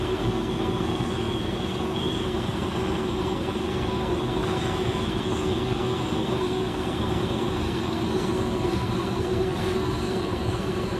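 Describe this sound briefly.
Beko WS832425S washing machine on its final spin.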